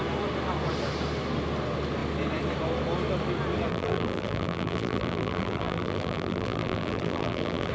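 Train running noise: a steady rumble and rattle of wheels on rails over a low hum, unchanging throughout.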